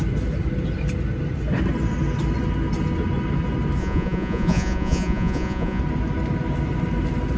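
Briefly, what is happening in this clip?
Steady low rumble inside the cabin of a Boeing 737-800 around landing, from the engines and airframe.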